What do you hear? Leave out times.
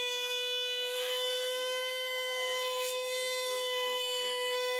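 Router spinning at high speed under a tilting router table with a steady, high-pitched whine, its bit cutting a 45-degree mitre along an acrylic sheet; the pitch sags and recovers slightly a few times as it cuts.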